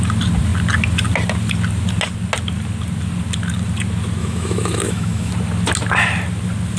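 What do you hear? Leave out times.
Close-up mouth sounds of a person eating cooked snails: sucking the meat out of the shells and chewing.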